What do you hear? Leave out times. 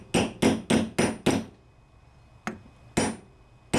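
Hammer tapping the white plastic fuel inlet fitting into the aluminum body of a Walbro carburetor.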